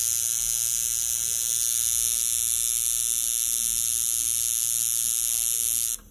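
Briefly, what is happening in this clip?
Small handheld electric motor tool buzzing with a steady high hiss. It starts with two short bursts.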